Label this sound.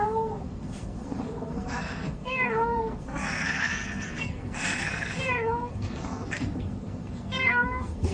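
cat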